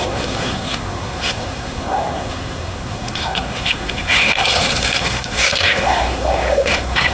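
Scraping of a wooden plank's end dragged over hard, gritty dirt ground as it is swung round to scribe a circle. Short scratches at first, becoming more continuous scraping from about halfway.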